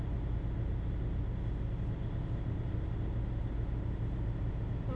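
Lake cruise boat's engine droning steadily, heard from inside the passenger cabin, with the even rush of water along the hull.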